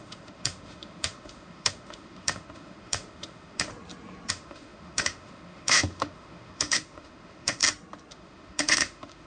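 Flathead screwdriver turning a wood screw into a wooden rifle stock by hand, with a sharp click about every half second. The clicks grow louder, come in pairs and space out in the second half as the screw gets tighter, binding in a pilot hole drilled too shallow.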